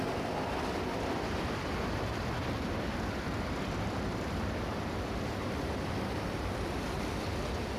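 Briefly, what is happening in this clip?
City street traffic at a junction: a steady wash of cars and other vehicles driving past.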